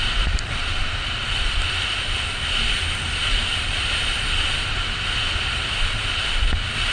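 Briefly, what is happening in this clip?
Downhill mountain bike ridden fast down a rough forest trail, heard from a helmet-mounted camera: wind buffeting the microphone, with repeated knocks and rattles of the bike over roots and rocks.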